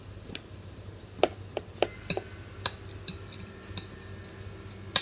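A metal fork clinking and tapping against a plastic plate as a child picks up pasta: about eight irregular clinks, the loudest about one and a half seconds in and again near the end.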